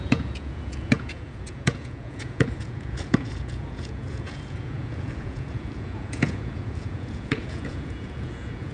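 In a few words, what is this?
basketball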